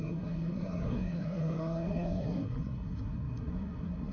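Lexus GS400's 4.0-litre 1UZ-FE V8 accelerating hard, heard from inside the cabin, its pitch climbing steadily until the revs drop about two and a half seconds in. After that it runs on at a steady lower note.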